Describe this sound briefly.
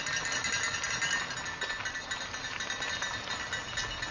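A mountain bike rattling and clattering as it is ridden up a rough climb.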